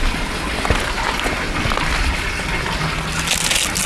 Povoa Das Leiras, Portugal, walk - PovoaDasLeirasWalk
walk through the village with binaural microphones, from time to time manipulating objects. recorded together with Ginte Zulyte. Elke wearing in ear microphones, Ginte listening through headphones.